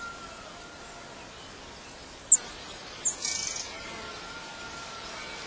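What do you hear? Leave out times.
Birds chirping over a steady hiss of outdoor ambience.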